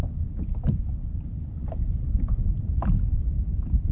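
Wind rumbling on the microphone over choppy sea, with water lapping against a small boat's hull in a few light slaps.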